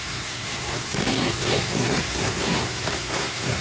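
Bread knife sawing through the hard crust of a freshly baked crusty loaf, in repeated crunching strokes that start about a second in.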